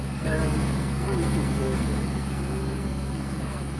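A sailboat's engine running with a steady low hum while under way, and a few faint voice sounds over it.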